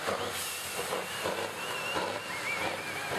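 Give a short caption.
Eight-wheeled trial truck's engine running under load and revving up and down as it crawls over a dirt mound, with scattered knocks.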